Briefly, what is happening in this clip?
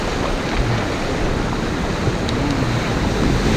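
Ocean surf breaking and foaming up over a pebbly sand beach, with wind buffeting the microphone.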